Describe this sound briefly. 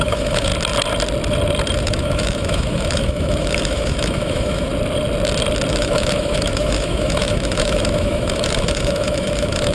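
Mountain bike rolling fast down a dirt and gravel trail: a steady rush of wind buffeting the camera's microphone mixed with tyre noise and rattle of the bike.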